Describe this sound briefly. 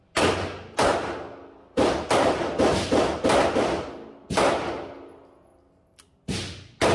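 Gunshots from a Smith & Wesson M1917 snub-nosed .45 ACP revolver in an indoor range, each sharp report trailed by ringing echo. They come singly and in quick strings of several shots, with short pauses between strings.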